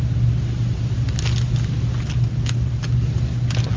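Steady low hum with a few faint clicks and rustles of a hardcover picture book being handled and turned around.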